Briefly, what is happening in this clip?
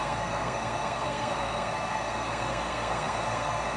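Electric heat gun running steadily, a continuous rush of hot air with a faint whine, aimed at a sewing machine's mechanism to soften old gummed oil around a stuck lever.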